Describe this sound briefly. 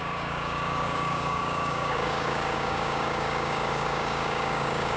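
Subaru-engined gas pressure washer running.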